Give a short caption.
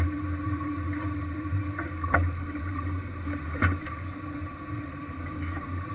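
Crab fishing vessel's engine running with a steady low drone.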